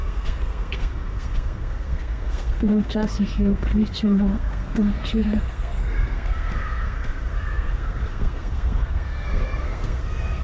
sonopoetic path, Maribor, Slovenia - walking poems
spoken words while walking, distant voices of children playing and parents guarding them